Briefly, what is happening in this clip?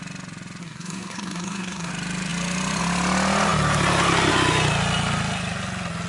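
Engine of a Coolster ATV-3125XR-8U 125cc quad, a single-cylinder four-stroke, running while the quad is ridden.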